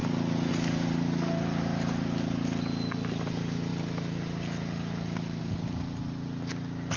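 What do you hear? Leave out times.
A small engine running steadily at a constant speed, slowly growing fainter.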